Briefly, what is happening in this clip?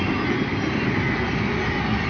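Double-stack intermodal well cars rolling past, their steel wheels rumbling and clacking steadily over the rail joints, with faint high wheel squeal now and then.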